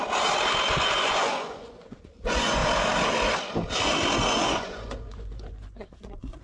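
A handheld electric power tool runs in three bursts at the end of 3-inch PVC conduit, with a steady motor whine: one long run, then two short ones about a second each. After it stops, a low hum and a few light clicks remain.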